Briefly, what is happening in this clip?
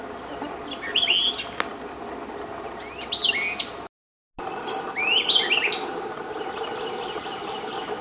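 Wild songbirds calling.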